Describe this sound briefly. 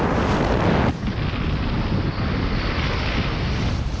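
Constant rushing wind on the microphone of a downhill mountain bike ridden flat out, mixed with a steady clatter of knocks and rattles as the tyres and bike hammer over boardwalk planks and rocky trail.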